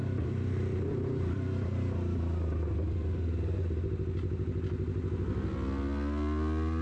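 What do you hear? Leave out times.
Yamaha MT-03's 321 cc parallel-twin engine running loud through an SC-Project full carbon exhaust under way.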